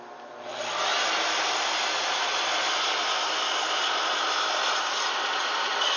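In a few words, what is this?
mitre saw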